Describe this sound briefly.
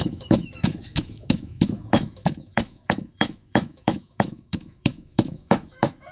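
Pestle pounding garlic cloves and red chilli in a stone mortar.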